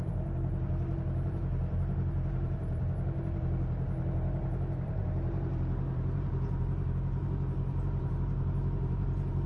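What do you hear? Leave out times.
Air-cooled Deutz diesel tractor engine running steadily, heard from the driver's seat while the tractor drives across the field.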